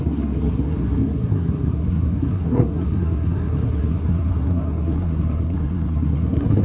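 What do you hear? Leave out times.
Harley-Davidson V-Rod's V-twin engine, running loud through a TAB slash-cut exhaust with the baffles removed, while the bike is ridden. The engine note climbs and drops several times as it accelerates and eases off.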